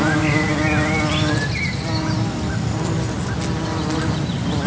I was sitting in the sunshine outside when I noticed the fuscia bush was humming with the sound of bees. I mounted the recorder on a large tripod and set it so the microphone was in the flowers surrounded by the bees. I don't remember exactly what time it was but it was as the sun was nearing the horizon.